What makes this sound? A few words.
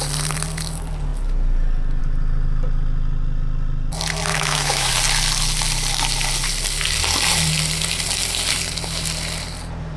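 foil crushing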